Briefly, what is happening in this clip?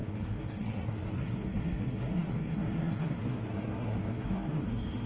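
Heavy diesel box trucks passing on a highway: a steady low rumble of engines and tyres.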